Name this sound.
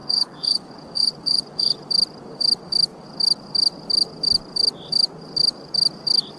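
cricket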